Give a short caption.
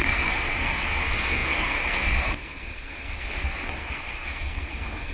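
Rushing whitewater of a river rapid around an inflatable kayak, with a heavy low rumble underneath.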